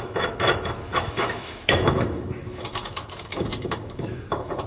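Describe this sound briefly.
Pipe wrench working the threaded steel levelling leg of a Dominion & Grimm maple sap evaporator, giving irregular runs of quick metallic clicks as the wrench is swung and reset.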